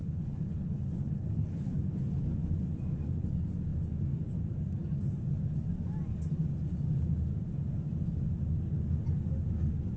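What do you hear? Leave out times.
Pesa Foxtrot tram running along the track, heard from inside the passenger cabin: a steady low rumble of wheels on rails and the running gear that holds even throughout.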